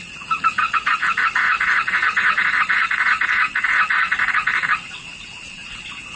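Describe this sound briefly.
A male toad calling with its throat sac puffed out.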